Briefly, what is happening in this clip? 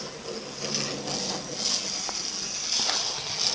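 Small electric motors and gears of Faller Car System model cars whirring as they drive, a steady high whine.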